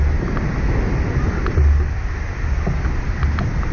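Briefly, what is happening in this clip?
Wind buffeting the microphone of a camera mounted on a swinging reverse-bungee ride capsule.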